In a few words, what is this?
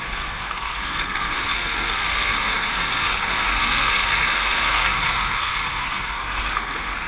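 wind noise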